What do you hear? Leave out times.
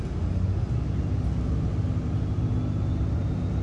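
Transit bus running, heard from inside the cabin as a steady low rumble.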